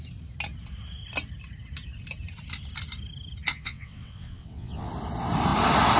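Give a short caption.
Screw-on canister gas stove: a few sharp clicks.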